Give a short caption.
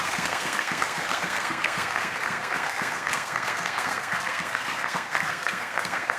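Audience applauding: many people clapping at once.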